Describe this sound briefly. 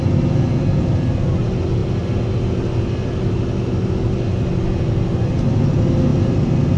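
Fendt 720 tractor's six-cylinder diesel running steadily under load while pulling a reversible plough, heard from inside the cab, its note shifting slightly a couple of times.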